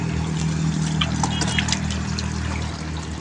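Wet mud squelching with scattered small slaps and clicks as hands scoop mud and wriggling fish into a plastic basket. A steady low hum runs underneath.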